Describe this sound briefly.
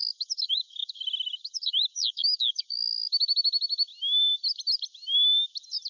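A songbird singing a fast, varied run of chirps, quick trills and short sliding whistles, all high-pitched.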